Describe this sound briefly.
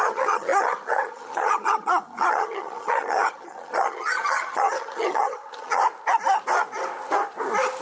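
Dogs barking and yipping at play in rapid, repeated short bursts.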